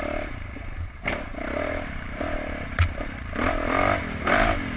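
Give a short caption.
450cc four-stroke dirt bike engine, heard from the rider's helmet camera, revving up and down as the bike picks its way over a steep rocky trail. Sharp knocks and clatter come from the bike hitting rocks, three of them standing out loud and sudden.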